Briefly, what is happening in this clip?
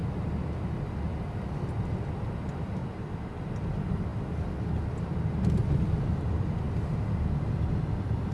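Steady road and engine rumble of a moving car heard from inside.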